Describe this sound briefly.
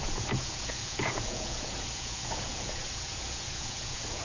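Handling noise from a camera being picked up and moved: a few bumps and knocks.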